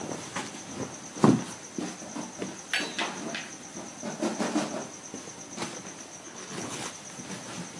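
Guinea pigs scampering on carpet: soft, irregular patters and light thumps, the strongest about one and a half seconds in and again near three seconds. A faint steady high whine sits beneath them.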